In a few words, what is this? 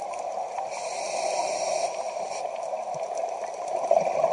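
scuba regulator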